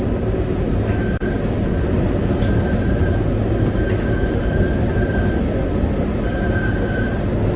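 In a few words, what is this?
dough machine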